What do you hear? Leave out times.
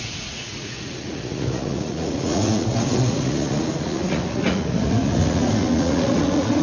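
Kyiv Metro train running in, its traction-motor whine falling steadily in pitch as it slows over a loud wheel-and-rail rumble with clatter.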